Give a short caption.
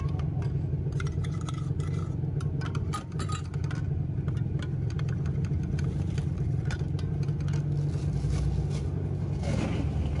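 Metal spoons stirring and clinking against stainless steel cups, many light sharp ticks, over a steady low mechanical hum.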